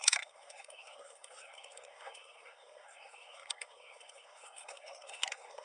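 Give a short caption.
Clicks and knocks of a refrigerator compressor's plastic start relay being worked loose and pulled off its terminal pins by gloved hands.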